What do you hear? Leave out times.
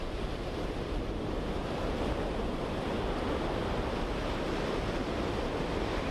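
Ocean surf breaking and washing up a sandy beach, a steady rush of waves without a break, with wind rumbling on the microphone.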